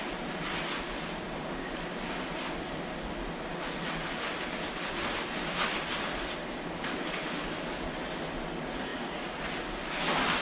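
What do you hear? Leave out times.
Rustling of a plastic sauna suit as it is pulled off the legs.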